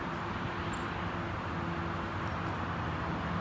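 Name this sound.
vehicle engine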